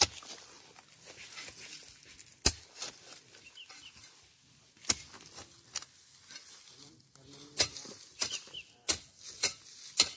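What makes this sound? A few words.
hoe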